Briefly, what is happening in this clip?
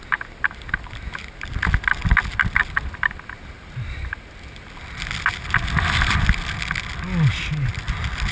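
Wind buffeting a helmet-mounted GoPro's microphone in uneven gusts, a low rumble broken by runs of rapid crackling clicks.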